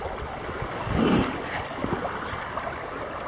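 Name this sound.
stream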